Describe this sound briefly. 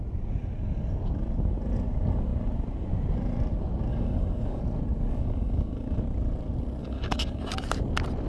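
Airflow buffeting a hand-held camera's microphone in paraglider flight: a loud, steady low rumble of wind noise.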